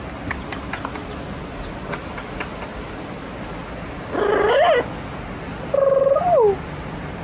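Two short macaw calls: one about four and a half seconds in, and a louder one a second later that is held on one pitch and then drops. A few faint clicks come earlier.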